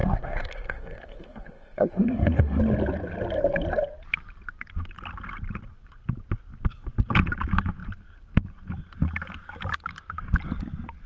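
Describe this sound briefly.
Lake water splashing and lapping against a hand-held waterproof camera at the surface, with many sharp droplet ticks and stretches of muffled underwater gurgling as it dips below.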